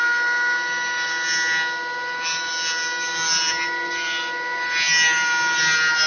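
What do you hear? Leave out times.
Ridgid benchtop thickness planer running free with a steady whine.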